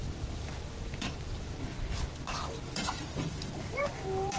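A utensil stirring food in a cooking pot, knocking sharply against the pot a few times.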